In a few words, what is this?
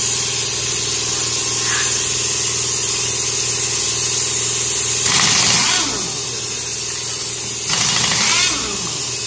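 impact wrench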